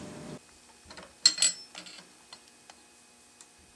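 Metal tool clicking against a Stihl chainsaw's bar-mounting hardware as the chain is adjusted: a sharp double click about one and a half seconds in, then a few lighter ticks.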